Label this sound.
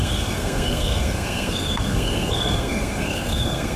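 bird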